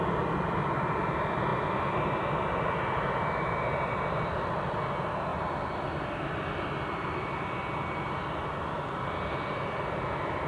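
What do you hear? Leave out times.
Airbus A321-231's two IAE V2500 turbofans running at taxi power: a steady jet rumble with a thin high whine that sinks slightly in pitch.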